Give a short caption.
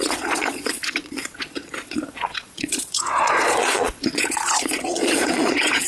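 Close-miked binaural eating sounds: chewing pesto pasta, with wet, sticky mouth sounds and a steady stream of small clicks throughout.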